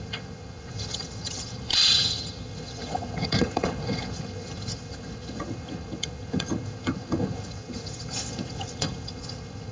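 Plastic air line and fittings handled and cut by hand: one sharp, loud snap about one and a half seconds in, then scattered light clicks and rustles.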